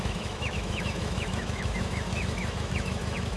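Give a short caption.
Tractor engine sound chugging steadily with a fast, even knocking beat.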